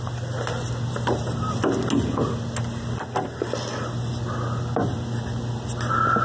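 A handful of sharp clicks and knocks, the loudest about five seconds in, over a steady low hum.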